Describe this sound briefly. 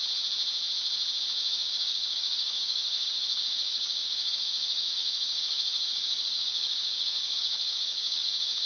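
A dense chorus of crickets trilling steadily and without pause.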